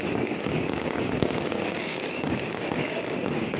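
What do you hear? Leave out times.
Many fireworks bursting at once: a dense, unbroken crackling and popping.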